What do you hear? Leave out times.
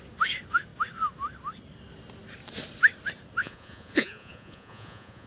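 Dog whining in quick runs of short high-pitched whimpers, mixed with sharp sniffing puffs as it noses into leafy plants searching for a snake.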